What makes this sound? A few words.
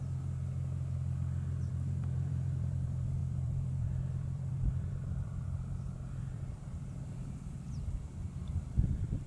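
engine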